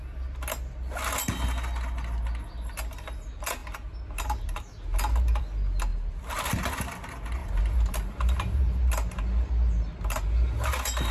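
Honda EX1000 generator's small petrol engine being pull-started with the choke on: repeated tugs on the recoil starter. In the second half the engine catches in uneven bursts, coughing and spluttering without settling into a run, which the owner puts down to a fuel issue.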